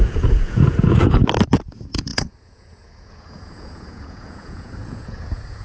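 Wind buffeting the camera's microphone, with a run of knocks and scrapes from handling the caught largemouth bass. It all cuts off abruptly about two and a half seconds in, leaving only a faint steady hiss.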